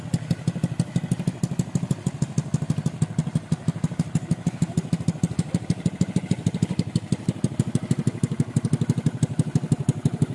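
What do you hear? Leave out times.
Small single-cylinder motorcycle engine on a homemade three-wheeled motorbike idling with a steady, even beat.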